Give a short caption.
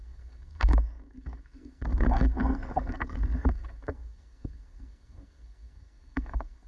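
Muffled underwater sound heard through a camera housing, over a low steady rumble.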